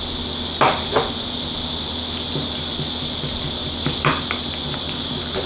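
A few sharp clinks of glass and a wooden spoon against a small glass mixing bowl while chili flakes are tipped in and a soy-and-gochujang seasoning sauce is stirred, the first clink the loudest, over a steady high hiss.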